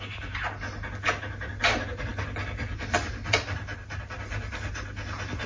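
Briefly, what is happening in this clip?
Siberian husky panting softly, faint, with a few scattered brief sounds.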